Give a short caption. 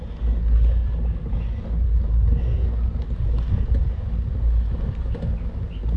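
Wind buffeting the camera microphone while riding: a loud, uneven low rumble that surges and eases.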